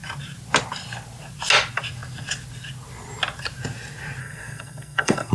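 35mm slides being dropped into and settling in the plastic tray of a Sawyer's Pana-Vue Automatic slide viewer: scattered sharp clicks and taps, the loudest about one and a half seconds in and a quick cluster near the end.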